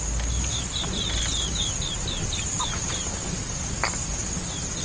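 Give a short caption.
Steady high-pitched buzzing of insects.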